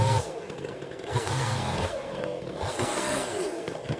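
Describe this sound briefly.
Two-stroke chainsaw engine revving up and dropping back several times in quick succession, its pitch rising and falling.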